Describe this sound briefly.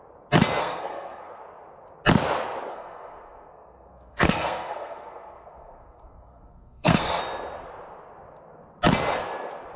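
Kimber K6s Target revolver firing .38 Special 158-grain target loads double action.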